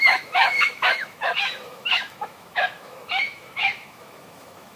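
Hunting dog giving tongue on a rabbit's scent: a quick run of high yelping barks, about two a second, that stops about four seconds in.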